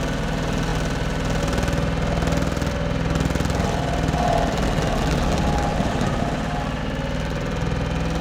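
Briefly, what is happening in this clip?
Skid steer engine running steadily under load, driving a homemade stump grinder whose cutter disc is grinding into a stump, heard from inside the cab with wood chips spraying against it.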